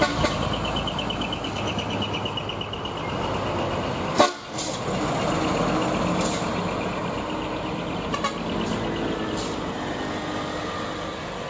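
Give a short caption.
Decorated Japanese trucks (dekotora) with split exhaust manifolds (mani-wari) driving slowly past one after another, their diesel engines running loud and rough through the modified exhausts.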